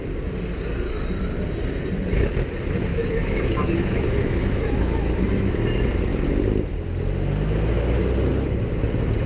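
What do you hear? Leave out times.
City street traffic: car and motorcycle engines running close by in a steady wash of road noise.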